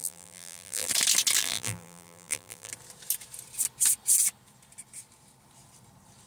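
Deck of tarot cards being shuffled and handled: a dense rustle of card shuffling about a second in, then a few scattered sharp card snaps.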